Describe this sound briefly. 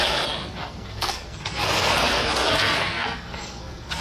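Long-handled concrete tool dragged through wet concrete, three long scraping strokes as the concrete is pulled and spread along the form.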